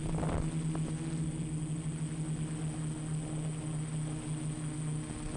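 Quadcopter's electric motors and propellers buzzing at a steady pitch. Just before the end a rush of wind noise comes in and the sound gets louder.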